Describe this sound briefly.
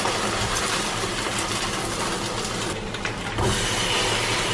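A table knife slicing a block of butter and clicking against a small ceramic dish.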